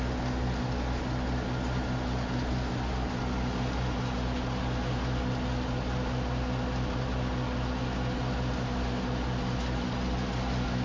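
Gehl forage blower driven by a Case 830 tractor, blowing chopped corn silage up the pipe into an upright silo while a chopper box unloads into its hopper. A loud, steady run of tractor engine and blower fan with a rushing hiss, and a slight low pulsing underneath.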